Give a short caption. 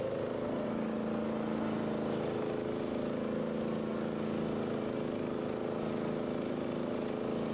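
Honda GX390 single-cylinder engine of a BCS 740 two-wheel tractor running steadily under load, driving a flail mower, its pitch dipping slightly now and then.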